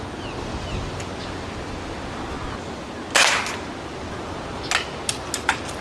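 .22-calibre break-barrel air rifle fired once: a single sharp crack about three seconds in, with a second short snap right after it. A few lighter clicks follow near the end.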